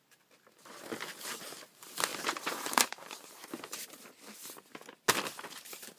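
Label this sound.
paper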